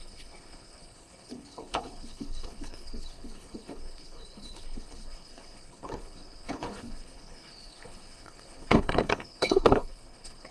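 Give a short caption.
A steady high-pitched drone of insects, with scattered clinks and knocks of hand tools on an old diesel engine as its outer parts are unbolted.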